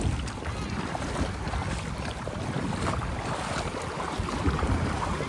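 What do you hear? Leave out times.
Water splashing and sloshing as people wade through shallow river water and a scooter is pushed through it, with many small splashes throughout, and wind on the microphone.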